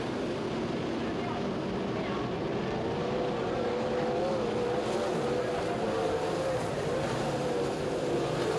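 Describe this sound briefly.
A field of winged sprintcars racing on a dirt oval, their V8 engines running hard together in a loud, continuous drone. The pitch wavers up and down as the cars go on and off the throttle through the turns.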